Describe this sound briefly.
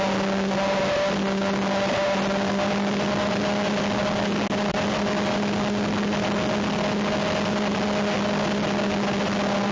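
Twin brushless electric motors and propellers of an RC plane (Multiplex Twin Star II) running at a steady cruise throttle, a constant hum with a steady whine over a rush of wind hiss.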